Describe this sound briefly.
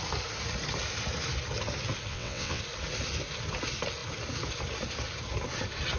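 Meat grinder crushing crisp onion-ring snacks and ridged potato chips: a steady, dense crackling crunch as the snack is ground and pressed out through the grinding plate.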